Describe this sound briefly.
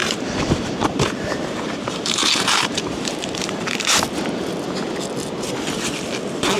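Hiking gaiters being unfastened and pulled off.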